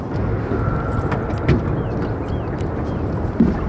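Steady rushing background noise on an open fishing boat out on the water, broken by two sharp knocks on the boat, the louder one near the end. A few faint high chirps come in around the middle.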